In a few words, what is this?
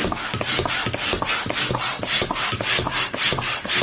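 balloon pump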